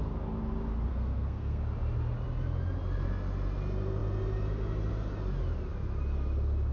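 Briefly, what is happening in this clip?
Town-centre road traffic at a junction: car and bus engines running with a continuous low rumble as vehicles pass and pull away.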